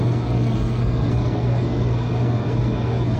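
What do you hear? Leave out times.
A steady low mechanical hum over a faint hiss.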